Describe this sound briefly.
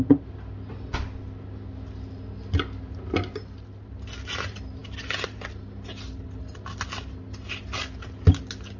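Batter being mixed in a glass mixing bowl.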